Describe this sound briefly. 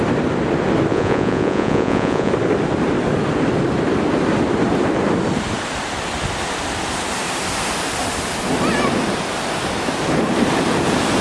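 Wind buffeting the microphone over the steady wash of breaking surf.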